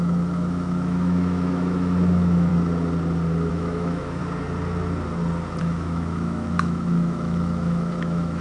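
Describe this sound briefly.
A motor running steadily with a low drone that swells and fades slowly.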